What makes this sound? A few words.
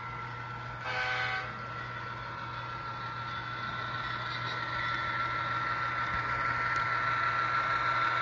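model train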